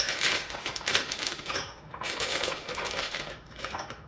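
Clear plastic piping bag crinkling and crackling as it is handled and folded over the rim of a glass, in two spells of quick crackles with a short lull about two seconds in.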